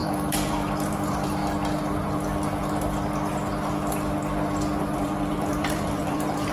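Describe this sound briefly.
Desktop filament extrusion line running: a steady hum of several held tones from its motors, with the trickle of the small cooling-water tank and its pump. A few faint clicks sound now and then.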